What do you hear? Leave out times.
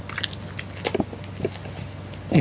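French bulldog licking and snuffling with its nose in a quilt after a dog chew: wet mouth clicks and smacks.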